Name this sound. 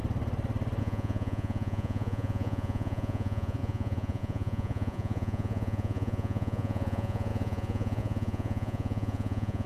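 ATV engine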